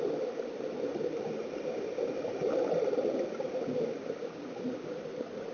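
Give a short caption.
Muffled underwater rush and gurgle picked up by a submerged camera.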